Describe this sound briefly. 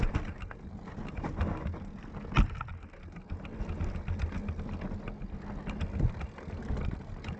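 Mountain bike riding down a dirt forest trail: tyres crunching and crackling over dirt, leaves and stones, and the bike rattling over bumps, with a low rumble of wind on the camera's microphone. The noise swells and eases with the terrain and dips quieter a couple of times.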